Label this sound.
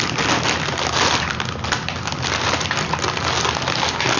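plastic wrapper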